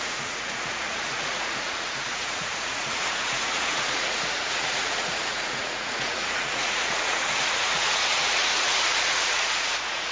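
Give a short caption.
Ocean surf breaking on a sandy beach.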